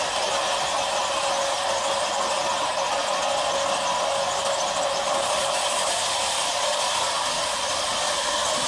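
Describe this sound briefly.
Large vertical band saw running steadily, its blade ripping lengthwise through a thick wooden slab, with a steady whine over a hiss of cutting.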